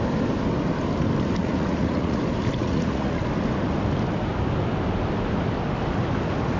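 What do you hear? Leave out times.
Shallow river rushing fast over flat rock ledges in small white-water cascades: a loud, steady wash of water close by.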